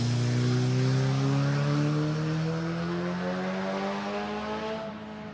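Fendt 936 Vario tractor pulling a slurry tanker with a trailing-hose spreading boom: a steady mechanical drone that rises slowly and evenly in pitch, then gets quieter about five seconds in.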